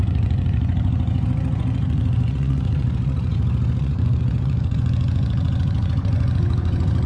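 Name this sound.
motorcycle engine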